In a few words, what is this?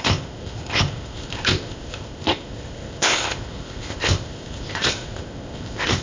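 trading cards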